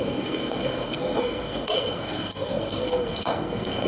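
Light clicks and ticks of a rubber V-belt and metal engine brackets being handled as the belt is worked onto the pulleys, with a sharp click about two seconds in and another near the end.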